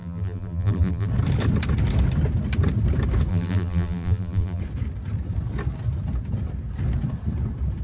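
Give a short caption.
Road noise inside a moving car: engine and tyres running steadily, with scattered clicks and rattles.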